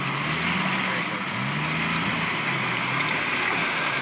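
Jeep Cherokee XJ engine running under light throttle, its pitch dipping and rising several times as the Jeep crawls through a muddy, water-filled rut.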